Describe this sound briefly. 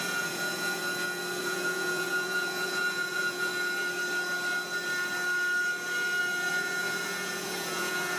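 OMNI 12S multi-spindle CNC router-turner carving wood on its rotary axis: the router spindle whines at a steady pitch while the bit cuts and rasps the turning wood.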